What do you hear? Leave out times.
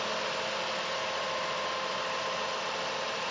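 Diesel engine of a John Deere 4730 self-propelled sprayer running steadily, its pitch drifting slightly up and down.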